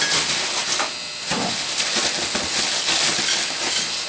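Paper towel rustling and crinkling as fried potato wedges are tipped from it into a ceramic bowl, with a few soft knocks and scrapes of the wedges against the bowl.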